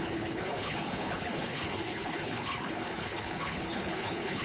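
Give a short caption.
Metal lathe running and cutting a metal shaft held in its spinning chuck: a steady machine drone with a constant mid-pitched tone and a few light ticks.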